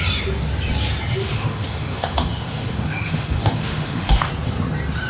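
A few faint, sharp clicks of a metal spoon against a bowl as a spoonful of ground seasoning is tipped in, with faint bird chirps in the background.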